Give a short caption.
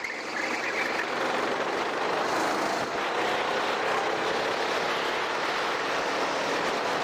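Racing kart engine running at race pace, its pitch climbing on acceleration and dropping back again several times, with no let-up in the noise.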